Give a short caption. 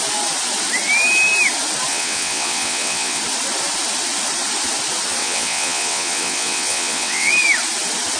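Waterfall pouring steadily into a pool, a constant rushing hiss.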